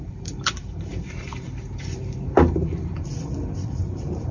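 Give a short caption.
Handling noises at a work surface: a few light clicks and scrapes as small containers and a wooden stick are handled.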